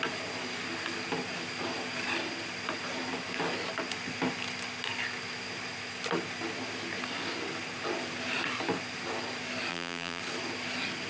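Wooden spoon stirring milk thickened with rice flour in a pot, with irregular sharp knocks as it strikes the pot's sides, over a steady low hum.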